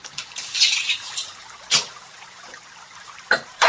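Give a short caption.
Plastic cling wrap pulled off its roll, torn and crinkled. Later come sharp knocks of eggs cracked on a glass mixing bowl.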